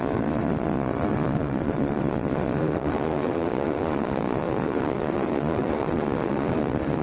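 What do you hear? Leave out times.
Kawasaki ZX-6R inline-four sport bike engine running at speed under loud, steady wind rush, heard from a camera mounted on the bike; the engine pitch rises and falls faintly a few times as the throttle changes through the bends.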